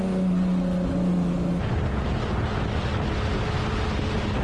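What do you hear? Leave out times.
Onboard sound of a Huffaker Genie Mk13 sports racing car's engine at racing speed, its pitch climbing and dropping back with throttle and gear changes.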